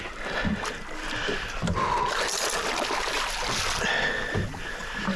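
A hooked fish thrashing at the surface right beside a boat, throwing up a run of short splashes, with water sloshing.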